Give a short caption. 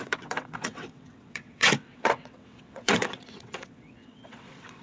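Tech Deck fingerboard being flicked and landed: repeated sharp, irregular clacks of the small deck and wheels hitting the hard tabletop and cardboard boxes, with a couple of short scraping slides.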